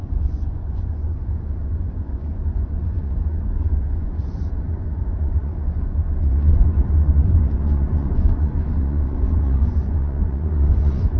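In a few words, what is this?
car interior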